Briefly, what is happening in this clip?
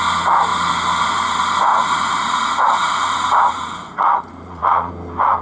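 Sound-fitted O gauge model of an A1X Terrier tank locomotive starting away.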